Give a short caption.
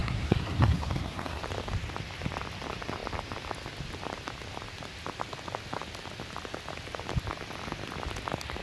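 Steady rain falling, with many individual drops ticking close by over an even hiss.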